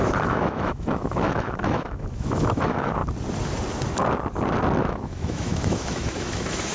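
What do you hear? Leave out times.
Wind buffeting the microphone of a hand-held camera as the filmer skis downhill, gusting loud and uneven, with skis scraping on the snow.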